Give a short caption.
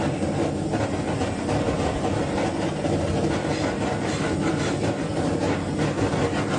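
Electric heat gun running steadily.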